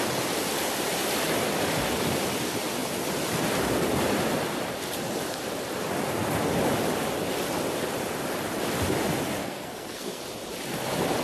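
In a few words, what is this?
floodwater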